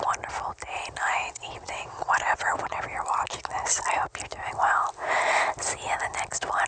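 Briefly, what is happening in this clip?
A woman whispering unintelligibly close to the microphone.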